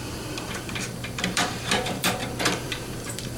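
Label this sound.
wire connectors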